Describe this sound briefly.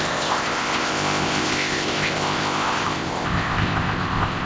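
Range Rover Supercharged's V8 running low under a steady rush of tyres driving through wet mud.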